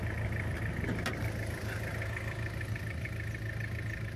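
Toyota Kijang Krista's four-cylinder diesel engine idling steadily, with a single sharp click about a second in.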